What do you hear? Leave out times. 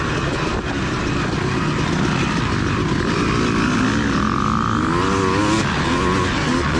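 Motocross dirt bike engine running hard without a break, revving up and down, its pitch rising and falling several times.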